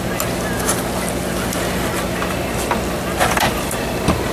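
Light metal clicks of the small steel parts of a .22 bolt-action rifle's bolt, the coiled firing-pin spring and striker, being handled and fitted together, with one sharper click about three and a half seconds in.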